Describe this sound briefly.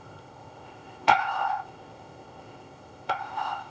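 Slotted metal spatula knocking and scraping against a frying pan: a short click.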